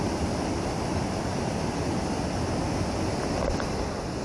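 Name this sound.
weir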